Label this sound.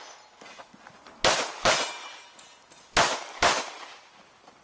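pistol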